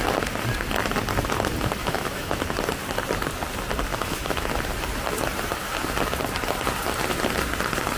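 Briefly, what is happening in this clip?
Steady rain falling on a wet street, with many small drop ticks.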